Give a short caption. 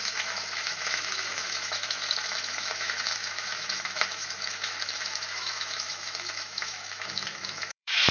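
Cubed potatoes and kohlrabi sizzling in hot oil in a metal kadhai, with a spatula stirring and scraping through them.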